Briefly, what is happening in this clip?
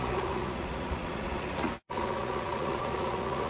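Diesel engines of a JCB 3DX backhoe loader and a Kubota MU4501 tractor running steadily while soil is loaded into a steel trolley.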